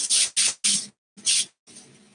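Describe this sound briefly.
Rustling of clothing being handled and pulled out, heard as several short scratchy bursts with gaps between them. A faint steady hum runs underneath.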